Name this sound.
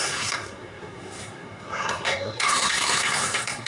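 spoon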